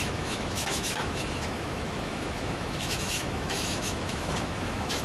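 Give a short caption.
Marker pen writing on a paper note card: faint scratchy strokes in short runs.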